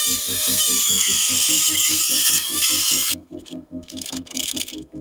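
Abrasive chop saw cutting through a rusty steel square tube, a high whine that dips as the disc bites, stopping suddenly about three seconds in.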